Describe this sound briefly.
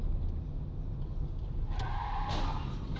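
Loud low rumble of a car on the road.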